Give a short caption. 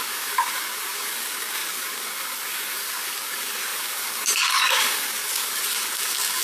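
Small handling sounds of chopsticks and food as a seaweed wrap is filled, with a few light clicks.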